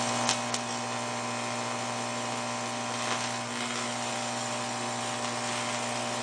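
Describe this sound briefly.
TIG welding arc burning continuously, a steady electrical buzz with a hiss over it, with a few faint clicks, as filler rod is fed into a weld joining a fuel pump hanger rod to its flange.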